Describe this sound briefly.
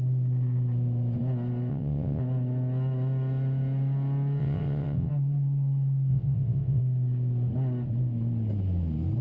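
Chevrolet Chevy race car's four-cylinder engine, heard from inside the cockpit, running at high revs on a steady note for long stretches.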